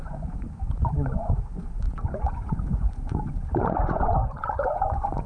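Water gurgling and swirling around a camera held underwater, heard muffled with a low rumble. A louder bubbling swirl comes about three and a half seconds in.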